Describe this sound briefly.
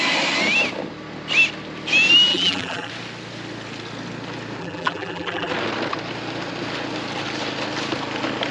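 Ice auger boring a hole through lake ice.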